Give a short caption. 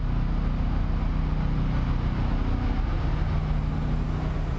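Heavy diesel truck engines running steadily, a continuous low drone.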